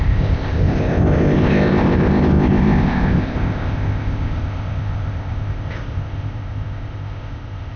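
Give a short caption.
NJ Transit commuter train passing.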